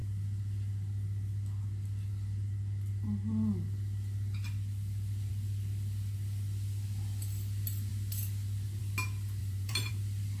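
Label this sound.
cutlery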